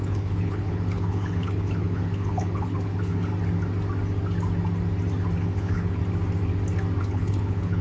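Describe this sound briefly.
A steady low hum, with faint small ticks scattered through it.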